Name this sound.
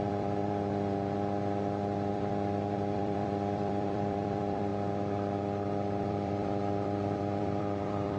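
microlight engine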